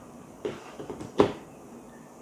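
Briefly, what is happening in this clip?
Plastic power cord, plug and connector lead of a T5 LED tube light being handled: scattered clicks, knocks and light rattles of plastic on a hard surface.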